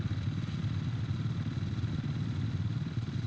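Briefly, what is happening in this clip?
Off-road motorcycle engines running steadily.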